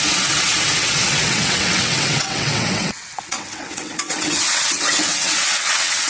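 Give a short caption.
Okra and potato strips sizzling in hot oil in a kadhai, stirred with a spatula that scrapes and taps against the pan.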